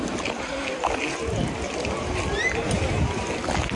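Open-air market crowd ambience: a steady murmur of distant voices and movement, with a soft knock about a second in and another near the end, and a brief high rising chirp midway.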